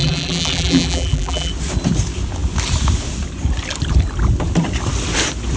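Electric fishing reel winding in with a high whine that rises briefly and cuts off about half a second in, followed by two short beeps. Then scattered splashes and clicks as the rig and chum basket come up out of the water, over a steady low rumble.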